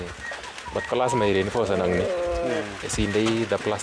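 Domestic doves cooing, with one long, low call about one and a half seconds in.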